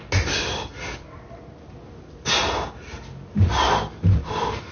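A man breathing hard in short, forceful breaths through exertion, about four sharp exhalations spaced a second or so apart with pauses between them.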